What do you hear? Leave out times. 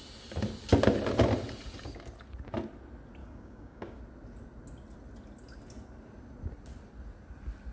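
Water running and dripping in a stainless-steel kitchen sink.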